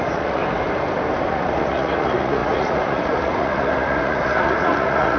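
Steady background murmur of many people talking at once in a crowded exhibition hall.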